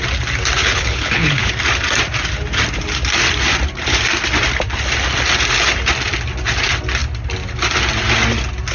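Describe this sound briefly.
Plastic mailer bag crinkling and rustling irregularly as it is pulled open by hand, with a steady low hum underneath.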